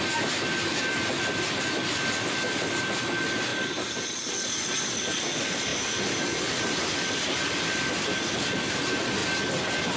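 Loaded steel-coil cars of a freight train rolling past close by: a steady rumble and roar of wheels on rail, with a thin steady high tone running through it.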